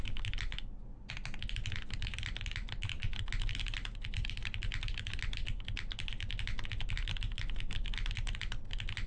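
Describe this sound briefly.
Continuous fast typing on a plateless daji seis cero prototype mechanical keyboard with lubed Cherry-top ZealPC Tealios linear switches and GMK Dolch keycaps, the keystrokes running closely together.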